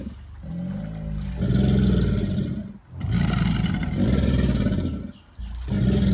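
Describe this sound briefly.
Several American alligators bellowing.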